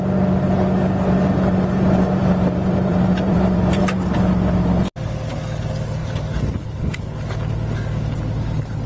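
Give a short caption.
International farm tractor engine running steadily under load while towing a wagon full of firewood logs.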